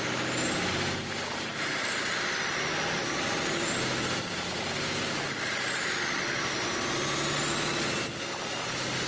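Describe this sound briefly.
Turbocharged diesel engine running hard, with a high turbo whistle that rises and falls several times as the revs climb and drop.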